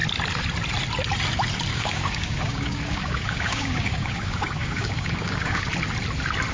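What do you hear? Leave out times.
Shallow water trickling and flowing steadily through a sandbagged gap in a flooded rice-paddy bund.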